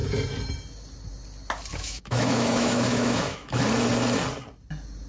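Small electric kitchen blender running in two short pulses of about a second each, grinding coarse sea salt.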